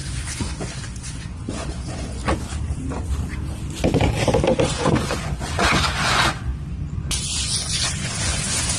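Light rustling and crackling of garden handling around the plant, loudest a little past the middle. After a brief drop-out, a steady hiss of water spraying from a garden hose begins and keeps on.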